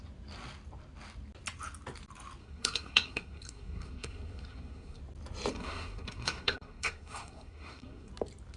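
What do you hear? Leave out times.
Close-up chewing and crunching of sugary flake cereal in milk, with scattered sharp clicks of a metal spoon against a ceramic bowl.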